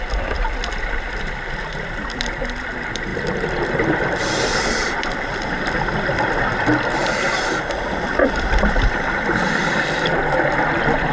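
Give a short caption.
Underwater sound of scuba breathing.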